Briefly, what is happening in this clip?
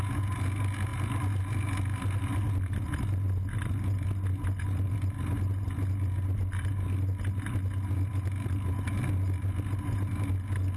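Loud, steady low rumble from a seat-post-mounted GoPro Hero 2 on a bicycle riding a paved path into a strong wind: wind buffeting and road vibration carried through the mount.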